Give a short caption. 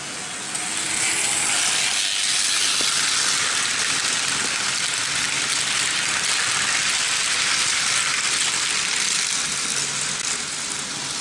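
Vintage Märklin H0 model trains running on tinplate M-track: a steady rattling rumble of wheels and motors that swells louder as the trains pass close.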